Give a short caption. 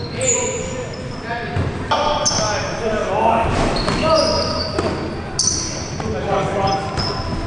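Indoor basketball game: a basketball bouncing on the gym floor, with players' voices calling out on the court.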